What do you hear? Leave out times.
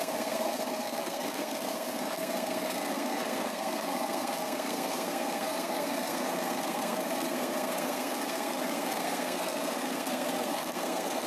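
Industrial single-needle sewing machine running steadily as it stitches rows of topstitching through black fabric.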